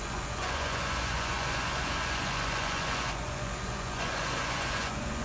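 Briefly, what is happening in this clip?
Jamieson VT2000 vacuum excavation truck running under suction: a steady loud mechanical roar with a hiss over it. The hiss drops away briefly several times.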